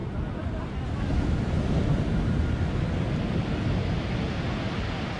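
Pacific Ocean waves breaking on a pebble beach, the surf swelling about half a second in and easing off, with a hissing wash toward the end. Wind rumbles on the microphone throughout.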